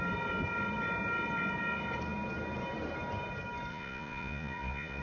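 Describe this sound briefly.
Electric passenger train at the station: a steady high whine of several pitches together over low rumble.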